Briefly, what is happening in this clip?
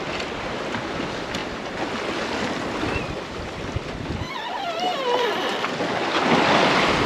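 Wind and sea water rushing past a small sailboat under way.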